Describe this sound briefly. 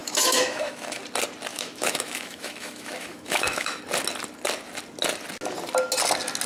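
Glass mixing bowl being shaken and rocked on a stone counter to toss hot chicken wings in an oily green sauce: irregular clinks and knocks of glass and of the wings hitting the bowl's sides.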